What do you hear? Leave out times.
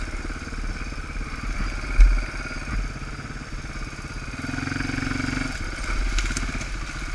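Motorcycle engine running under way on a dirt trail, its note shifting as the speed changes.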